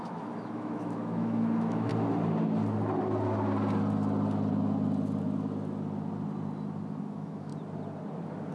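Steady low engine drone of a passing motor vehicle, growing louder about two and a half seconds in and then slowly fading.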